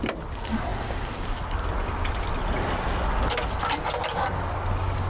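Antifreeze trickling steadily out of the radiator drain, propped open with a screwdriver, into a catch bucket, over a steady low rumble. A few light clicks come about three and a half to four and a half seconds in.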